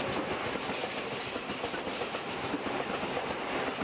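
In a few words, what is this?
train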